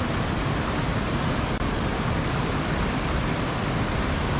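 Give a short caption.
Steady rush of fast water tumbling over rocks in a mountain stream.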